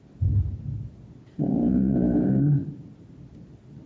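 A man's low, closed-mouth vocal sounds: a short grunt, then a longer hum lasting about a second.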